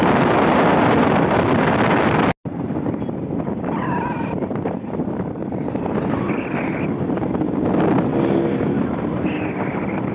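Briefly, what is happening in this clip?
Wind buffeting the microphone over the road noise of a moving vehicle.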